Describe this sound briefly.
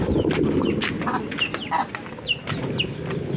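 Chickens clucking and chirping, with many short downward chirps, over a low rumbling noise that comes and goes, with scattered sharp clicks.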